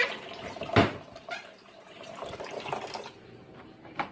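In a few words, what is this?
water tap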